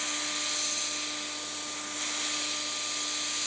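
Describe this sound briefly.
Multicam 3000 CNC router spindle running at a steady 18,000 rpm, a constant hum with overtones, as a small end mill cuts PEEK plastic, over a steady loud hiss.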